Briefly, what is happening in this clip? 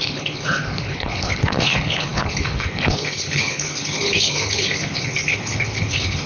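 Oil sizzling and crackling steadily around a large whole spice-coated fish frying in a tilted kadai.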